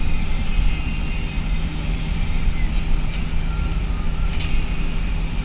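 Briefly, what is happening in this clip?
Steady low rumble of a bus cruising along a highway, engine drone and road noise as heard inside the cabin, with a low steady hum.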